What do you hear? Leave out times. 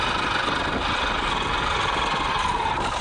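Traxxas X-Maxx RC truck's electric motor and drivetrain whining, the pitch rising and falling with the throttle, over a steady rumble as the truck drives through snow.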